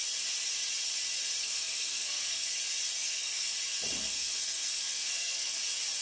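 AX-YDA automatic injection machine hissing steadily, with a brief low knock about four seconds in.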